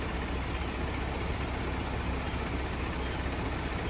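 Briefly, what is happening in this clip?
Semi truck running with a steady low rumble and noise.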